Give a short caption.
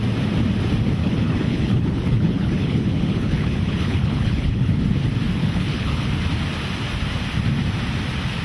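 Heavy downpour in a thunderstorm: a dense, steady hiss of pouring rain with a low rumble under it, swelling slightly a few times.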